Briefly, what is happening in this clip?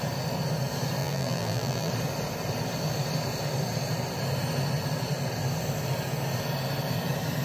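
Handheld cartridge gas torch burning with a steady rushing hiss as it heats a copper joint to braze a filter drier into a refrigerator's condenser line.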